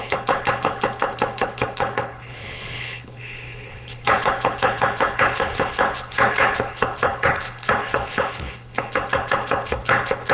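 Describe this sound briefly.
A 240mm kiritsuke gyuto thin-slicing an onion on a cutting board.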